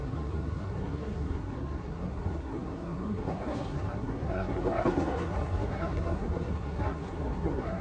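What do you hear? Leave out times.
Sotetsu New 7000 series electric train running, with its early Hitachi GTO-VVVF drive. A steady low rumble carries a few steady tones, with scattered clicks of the wheels over rail joints.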